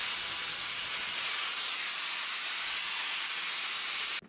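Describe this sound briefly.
Angle grinder with a cut-off wheel cutting through thin sheet steel.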